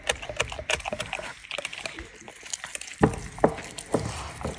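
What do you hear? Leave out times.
Dog gnawing on a large bone, with irregular sharp clicks and crunches of teeth on bone.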